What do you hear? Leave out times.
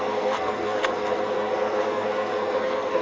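Homemade transistor-switched multi-coil pulse motor running with a steady hum and faint clicks now and then.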